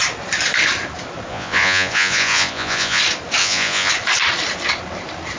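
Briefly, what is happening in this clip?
Kitten batting at and chewing a small plastic party horn on a hardwood floor: irregular bursts of light clicks, taps and rustles as the toy knocks and skids about.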